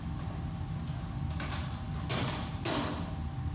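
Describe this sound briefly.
Restaurant kitchen work sounds: metal cookware and utensils clattering over a steady low machine rumble with a faint steady tone.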